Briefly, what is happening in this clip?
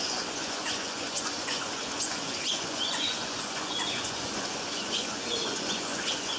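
Small garden birds calling.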